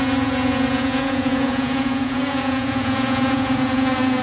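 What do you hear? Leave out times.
Small quadcopter hovering low in position hold, its four motors and propellers making a steady buzzing hum whose pitch wavers only slightly.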